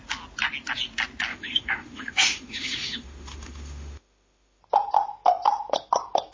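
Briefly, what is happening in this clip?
A budgerigar chirping and warbling in quick, varied notes.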